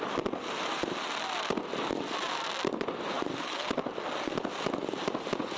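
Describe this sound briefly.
Fireworks going off in rapid succession: many sharp bangs and crackles over a continuous hiss from several gold-tailed shots rising and bursting at once.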